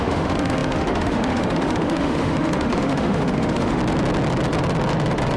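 Space shuttle launch: the rocket engines' loud, steady roar and rumble as the vehicle climbs.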